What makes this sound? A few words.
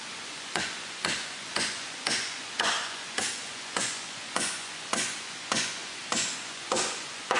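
hammering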